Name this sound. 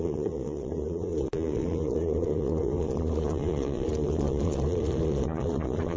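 dog; skateboard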